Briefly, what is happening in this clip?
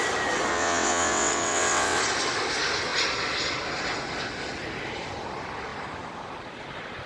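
Jet airliner engines passing low overhead on final approach.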